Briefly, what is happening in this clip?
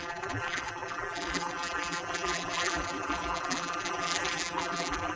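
Honda XR250R's single-cylinder four-stroke engine running steadily while the dirt bike is ridden along a forest track.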